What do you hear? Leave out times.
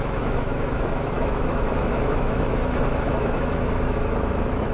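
BMW G310GS single-cylinder motorcycle engine running steadily under way on a dirt track, with a continuous low rumble.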